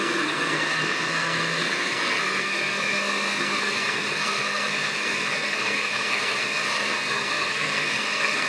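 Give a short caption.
Red Oster countertop blender running on high, puréeing soaked chilaca chiles with garlic and onion into a thick red sauce.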